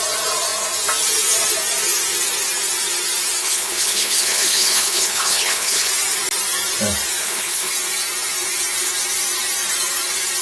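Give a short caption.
Water running steadily in a hiss with a faint hum, as the plumbing refills after a toilet clog has been cleared.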